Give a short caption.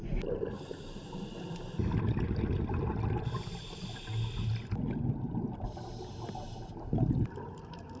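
Underwater breathing through a scuba regulator.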